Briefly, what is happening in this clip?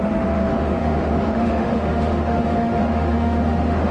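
Military Jeep driving steadily along a road: the engine and drivetrain drone without a break, with several steady tones over a low rumble, and road noise.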